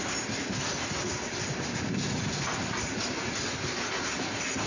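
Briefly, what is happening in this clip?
Loaded freight gondola wagons rolling past close by. Their steel wheels rumble steadily on the rails, with scattered sharp metallic clanks. The heavy freight train is gathering speed.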